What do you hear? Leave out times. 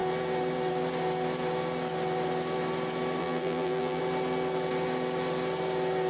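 Cat 289D3 compact track loader's diesel engine and hydraulics running steadily at working speed, heard from inside the cab, with a steady whine over the engine drone as the machine grades dirt with its dozer blade.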